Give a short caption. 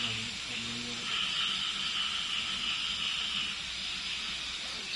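Night-time animal chorus.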